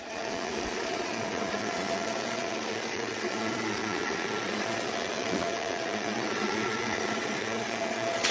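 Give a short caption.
Shark Lift-Away upright vacuum cleaner running with a steady whine as it sucks up pink and purple bits scattered on a rug.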